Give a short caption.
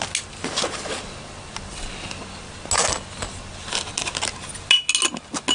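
Glass jar handled by hand.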